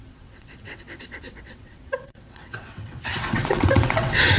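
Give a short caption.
Dog panting and snuffling.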